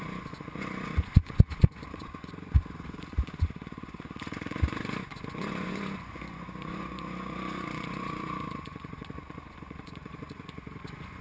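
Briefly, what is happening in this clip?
Motocross bike engine revving up and down as it is ridden over a dirt track, heard from a helmet camera.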